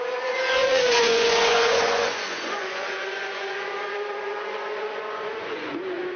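Honda RA300's 3.0-litre V12 race engine running at high revs down the straight, a strong, even note that is loudest as the car passes close about a half to two seconds in. The pitch dips briefly and recovers near the start and again about five and a half seconds in.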